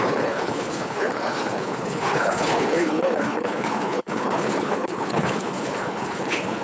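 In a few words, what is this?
street ambience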